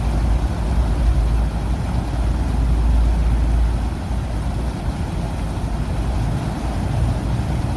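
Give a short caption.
Shallow stream water rushing and splashing over a low rock weir and riffle, a steady, even rush with a low rumble that swells now and then.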